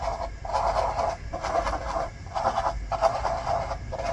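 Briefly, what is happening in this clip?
Thin line brush stroking and dabbing acrylic paint onto a stretched canvas: faint, short scratchy strokes in quick clusters, with brief pauses between runs.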